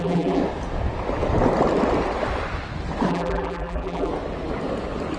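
Small waves washing onto a shingle beach in several swelling surges.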